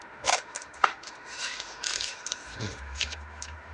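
Footsteps and handling noise from a phone carried while walking across wet gravel: scattered clicks and short scrapes, the sharpest about half a second and a second in, over an on-and-off low rumble on the microphone.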